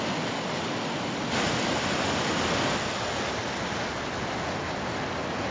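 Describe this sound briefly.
Steady rush of a wide, low ledge waterfall and shallow rapids running over flat rock shelves: a loud, even sound of falling and flowing water.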